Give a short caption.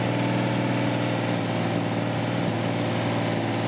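Rolls-Royce Meteor 27-litre V12 petrol engine running on an open test stand.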